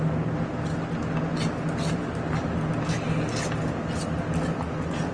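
A dog licking water off bare skin and a spray bottle, a run of short wet licks roughly twice a second, over a steady low hum.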